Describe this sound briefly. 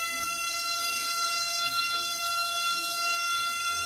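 Old brass wall tap whistling as it runs water into the sink: one steady horn-like tone, its pitch creeping slightly upward while the handle is held partly open.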